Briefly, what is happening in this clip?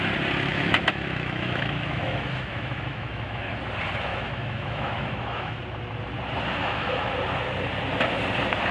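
SUV engine working hard under load as the vehicle climbs a steep dirt slope. The engine note holds steady, with slight shifts in pitch as the throttle changes.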